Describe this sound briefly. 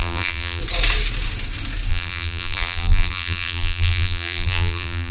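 A threadfin fish fillet sizzling steadily in hot oil in a wok, with a few sharp taps of a metal spatula against the pan.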